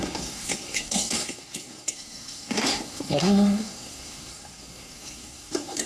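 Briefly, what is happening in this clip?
Metal cutlery clicking and scraping against a hot flip-style waffle maker's plate while a cooked waffle is prised out, with a faint steady sizzle. There are scattered clicks.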